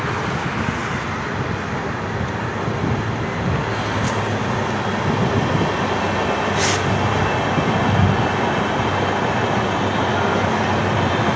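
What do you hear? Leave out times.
Passenger train rolling steadily over an old stone arch bridge: a continuous rumble of wheels on rail.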